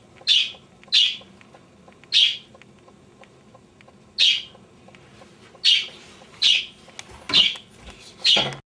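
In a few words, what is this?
bird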